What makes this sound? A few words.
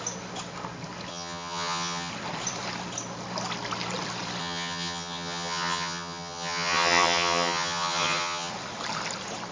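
water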